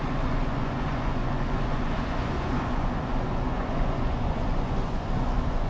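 Steady engine hum and tyre noise inside the cab of a truck driving on a snowy road.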